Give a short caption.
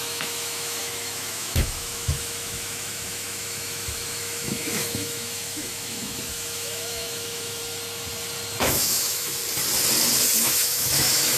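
Henry cylinder vacuum cleaner running with a steady motor whine.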